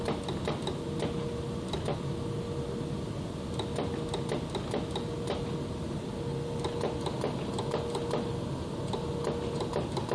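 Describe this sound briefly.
Gerber computerized flatbed cutting table running: a steady machine hum with a constant tone, overlaid by frequent irregular sharp clicks and taps as the cutting head works across the material.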